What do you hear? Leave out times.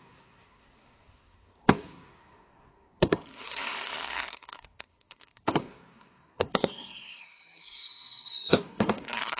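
A multi-shot consumer firework cake firing: about a dozen sharp bangs as shells burst, with stretches of dense crackling between them.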